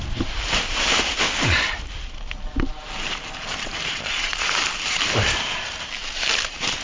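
Bok choy leaves rustling and crisp stems snapping as the greens are picked by hand, a crackly rustle broken by a few low bumps.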